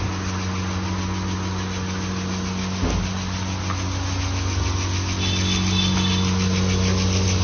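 Steady low hum of running machinery, with one brief low thump about three seconds in.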